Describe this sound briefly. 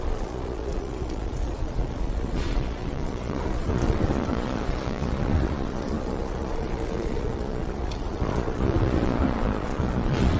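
Thunderstorm: steady heavy rain with low, rolling thunder rumbling up several times.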